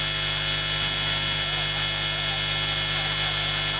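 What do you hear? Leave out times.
Steady electrical mains hum with a high hiss.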